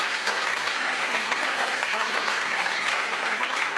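A crowd applauding: audience and performers clapping together, steady and loud, starting to die down at the very end.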